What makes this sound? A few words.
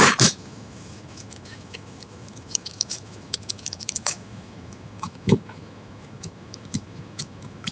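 slime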